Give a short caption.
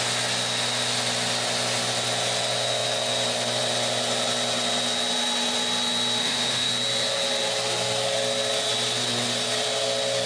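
Bosch GET 75-150 eccentric sander running steadily as it sands a pine board with a mesh disc: a continuous motor hum with a thin high whine, wavering slightly as the sander is pushed across the wood.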